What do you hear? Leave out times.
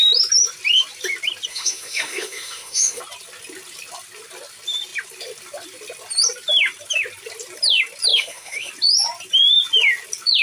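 Juvenile oriental magpie-robin singing in quick runs of short, sharp whistles and chirps.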